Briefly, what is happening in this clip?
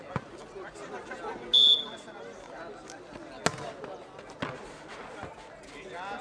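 A nohejbal rally: the ball is struck with feet and head and lands with separate sharp thuds.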